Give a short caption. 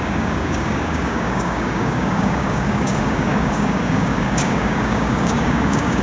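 Steady traffic noise.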